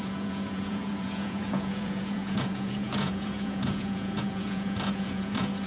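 A steady low hum with about six light clicks and knocks of things being handled during food preparation; the loudest knock comes about two and a half seconds in.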